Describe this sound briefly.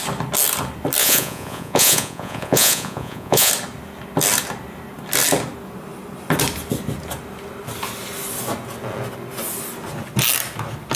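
A power drill runs in two short bursts while drilling holes.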